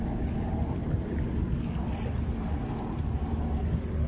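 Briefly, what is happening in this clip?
A boat engine running steadily with a low, even hum, over a haze of wind and water noise.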